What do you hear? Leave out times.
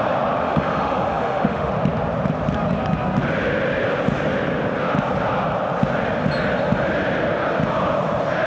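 Football stadium crowd chanting and singing in unison, a steady mass of voices.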